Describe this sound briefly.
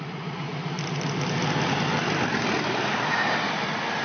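A diesel test train hauled by two Class 37 locomotives passing at speed.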